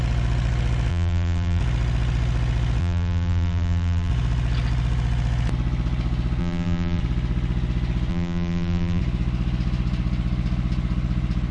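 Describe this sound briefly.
Mini excavator's engine running steadily while its boom lifts a load.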